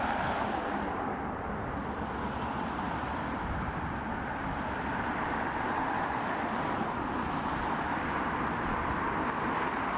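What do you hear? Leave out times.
Road traffic: cars and vans driving past, a steady rush of engine and tyre noise.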